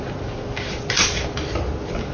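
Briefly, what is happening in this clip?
A few scattered light clicks and knocks of a spatula and hands at a mixing bowl of quinoa batter.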